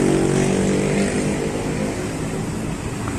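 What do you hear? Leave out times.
Road traffic crossing an open railway level crossing.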